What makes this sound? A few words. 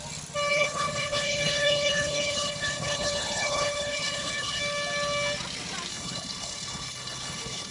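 horn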